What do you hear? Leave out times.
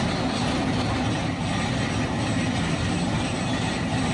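Belt-driven plastic crusher running, a loud steady grinding clatter as strips of scrap plastic insulation are fed in and chopped.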